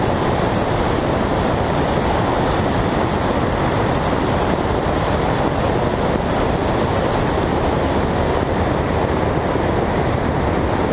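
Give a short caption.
Light single-engine propeller aircraft in flight, heard from a camera mounted outside the airframe: a steady rush of wind over the microphone with the engine and propeller running beneath it.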